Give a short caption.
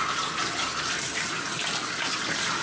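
Water spraying from a hand-held hose nozzle as a wet Maltese is rinsed in a bathtub: a steady hiss of spray with scattered small splashes and drips.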